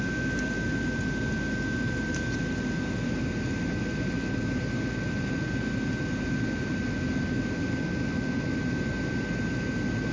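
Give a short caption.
Cabin noise inside a Boeing 737-700 in flight: the steady roar of its CFM56 jet engines and the rushing air, with a constant whine held on one pitch above it.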